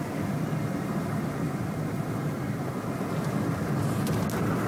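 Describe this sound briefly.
Car engine and tyre noise heard from inside the cabin while driving: a steady low rumble, with a few short knocks.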